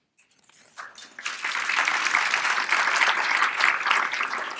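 Audience applauding: the clapping starts about a second in, swells quickly, holds, and fades away near the end.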